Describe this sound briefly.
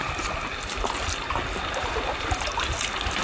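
Water running from a garden hose and splashing and trickling over the wet sheets draped on a stranded orca.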